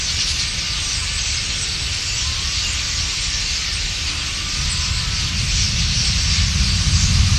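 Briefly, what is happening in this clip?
A huge flock of common starlings, heard as a dense hissing chatter of countless calls, with a low rumble underneath.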